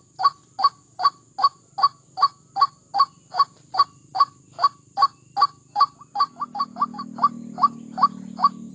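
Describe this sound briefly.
White-breasted waterhen (ruak-ruak) calling.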